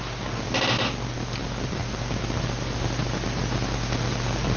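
Steady hiss with a low hum: microphone room tone, broken about a second in by a brief voiced sound from the narrator.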